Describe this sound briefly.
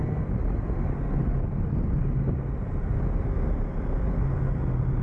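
BMW S1000R's inline-four engine running under way, heard from the rider's position.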